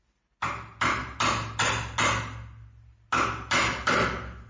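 Mallet striking the handle of a chisel, driving it into a wooden table leg to chop a mortise. Eight sharp knocks at about two to three a second: five in a row, then after a short pause, three more.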